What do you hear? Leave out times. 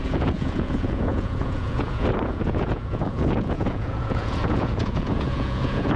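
Strong gusty wind buffeting the microphone during a ride: a loud, dense, steady rumble, with faint vehicle noise beneath it.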